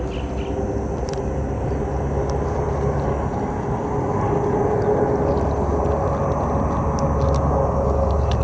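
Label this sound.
engine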